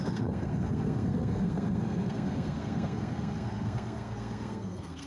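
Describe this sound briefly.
Diesel engine of a truck-mounted mobile crane running steadily while it lifts a heavy machine, with several short high-pitched squeaks.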